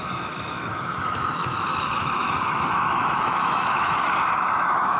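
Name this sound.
train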